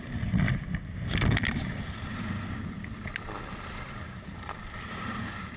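Skis running over groomed snow, with wind rushing across the helmet camera's microphone. Louder scrapes come about half a second and one and a half seconds in.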